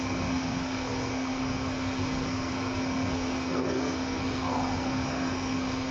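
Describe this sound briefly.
Steady electrical hum on a single low tone, with a few faint brief noises.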